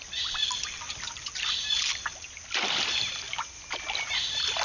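Water trickling and sloshing, with short high chirps recurring every second or so and a louder rush of noise about three seconds in.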